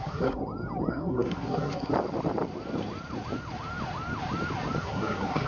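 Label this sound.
siren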